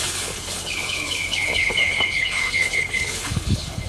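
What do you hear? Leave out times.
A bird calling: a rapid trill of about a dozen short notes, slightly falling in pitch.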